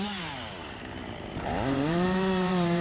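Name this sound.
chainsaw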